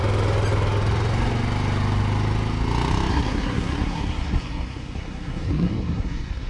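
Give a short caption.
Yamaha Grizzly 600 ATV's single-cylinder four-stroke engine running again after a no-start repair, first at a steady idle.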